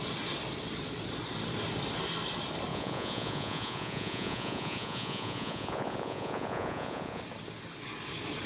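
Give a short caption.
Mil Mi-17 military helicopter running on the ground with its rotors turning: the steady, loud noise of its twin turboshaft engines and rotor before lift-off.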